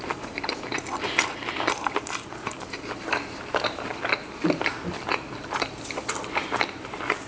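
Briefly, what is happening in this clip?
Close-miked eating: biting into and chewing sauced fried chicken wings, a dense run of short crunches and mouth clicks.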